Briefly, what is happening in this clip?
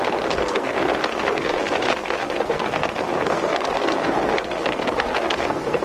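Wind buffeting the camera microphone in a thunderstorm, with rain.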